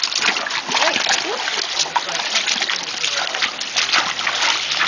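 People wading through a shallow, rocky stream in waders and boots: irregular splashing and sloshing footsteps in the water over the running stream.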